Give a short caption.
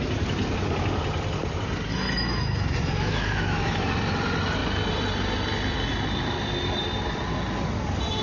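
City street traffic: vehicle engines running close by with a steady low rumble.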